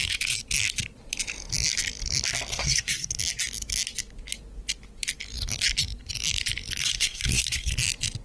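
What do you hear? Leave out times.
Fidget Cube's little wheel being rolled by hand close to the microphone: a faint, continuous stream of fine rapid clicks and scratches.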